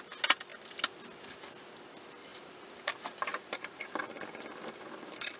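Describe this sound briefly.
Small metal tools clicking and clinking on the metal housing of a Soviet aircraft Mach meter as its screws and air-inlet nuts are loosened: an irregular run of sharp metallic clicks.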